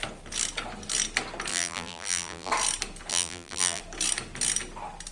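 Ratchet wrench clicking as it turns a 1¼-inch extended socket to unscrew the already-loosened C valve cartridge from a Meyer E-47 snowplow pump: quick clicks two or three times a second, dying away about five seconds in.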